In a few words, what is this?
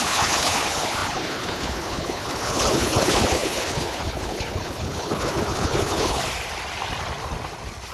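ocean waves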